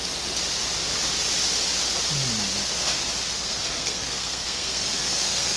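Steady bright hiss over a low steady hum, with a brief faint low voice-like sound about halfway through.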